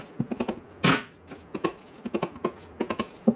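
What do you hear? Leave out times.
Rubber mallet lightly tapping the side retainer of a Subaru R160 rear differential housing to work it loose: an irregular run of knocks and clicks.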